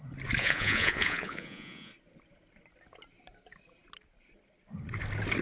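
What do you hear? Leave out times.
Scuba diver breathing through a regulator underwater.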